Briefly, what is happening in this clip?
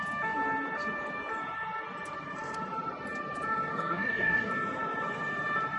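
Emergency vehicle sirens, more than one overlapping, each holding steady tones that alternate between pitches, over a low hum of city traffic.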